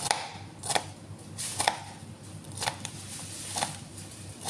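Kitchen knife chopping green bell pepper on a plastic cutting board: six sharp knocks of the blade on the board, roughly one a second and unevenly spaced.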